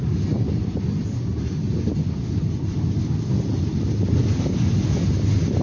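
Steady rumble of a moving passenger train's wheels on the track, with wind noise, heard from an open coach doorway.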